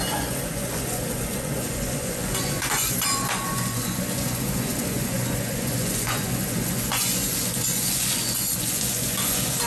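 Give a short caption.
Sliced zucchini and onion sizzling on a steel teppanyaki griddle while a chef stir-fries them with metal spatulas. Frequent sharp, irregular clicks and scrapes of the steel spatulas on the flat-top sound over the steady frying.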